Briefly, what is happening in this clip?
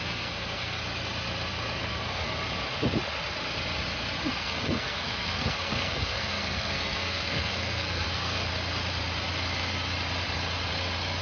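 Engine of a 2021 Can-Am Spyder three-wheeler, a Rotax 1330 inline three-cylinder, idling steadily.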